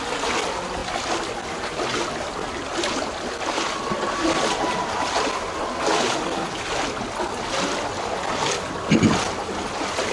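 Feet wading through shallow floodwater in a narrow stone alley, the water sloshing and splashing irregularly with each step.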